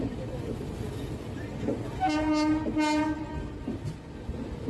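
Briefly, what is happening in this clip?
Indian Railways electric locomotive horn.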